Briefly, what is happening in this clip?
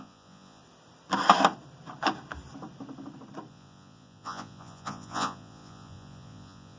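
Akai CS-703D cassette deck being loaded: a string of mechanical clicks and clunks from the eject mechanism and cassette door.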